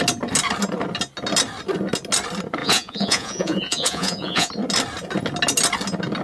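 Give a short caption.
Small water pump inside a miniature model hand pump, running with a fast, irregular rattling clatter over a faint steady whine, as it drives a continuous stream of water out of the spout.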